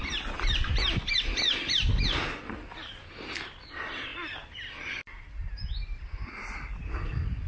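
Birds calling: a quick run of short, falling chirps, about five a second, for the first two seconds or so, then fainter scattered calls over a low rumble.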